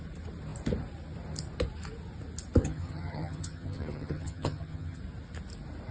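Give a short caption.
Small knife cutting into a block of dry, hard soap.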